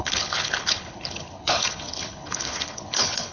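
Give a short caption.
A plastic spoon stirring spaghetti, chicken and cream sauce in a stainless steel pot: wet squishing with scattered clicks and knocks against the pot.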